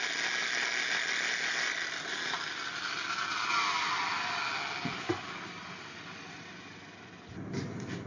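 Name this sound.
sanding disc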